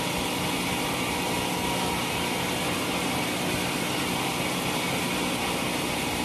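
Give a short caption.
Homemade band sawmill cutting a teak log into boards: the band saw blade runs steadily through the wood under power, a continuous dense whine and hiss.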